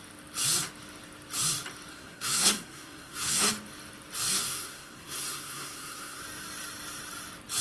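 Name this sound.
electric motor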